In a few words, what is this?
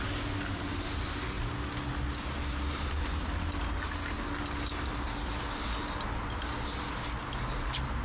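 spray can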